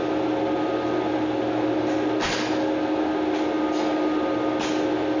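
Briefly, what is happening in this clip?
Arc welding on a steel stair railing: a steady electrical hum with a hiss, broken by scattered sharp pops and clicks.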